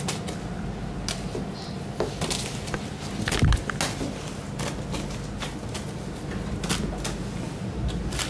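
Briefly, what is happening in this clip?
Burmese kittens' claws and paws clicking and scrabbling on a ceramic tile floor as they pounce and bat at a string toy: irregular quick ticks and scrapes.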